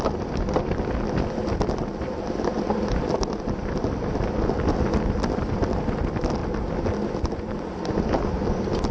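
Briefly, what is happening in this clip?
Wind rumbling and buffeting on the microphone of a racing bicycle in a fast-moving pack, with tyre noise on cracked asphalt, steady throughout.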